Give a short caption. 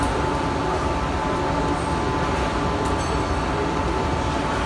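Amada HG1003 ATC press brake running: a steady mechanical hum holding a few even tones, with occasional faint clicks.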